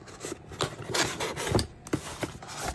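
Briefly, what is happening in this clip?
Small cardboard box being handled and slid out of its printed paper sleeve: scattered light taps and scrapes of card on card and on the tabletop.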